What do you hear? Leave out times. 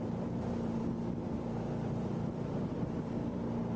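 Jet boat's engine running steadily at speed under way: a loud, constant engine note that holds the same pitch throughout.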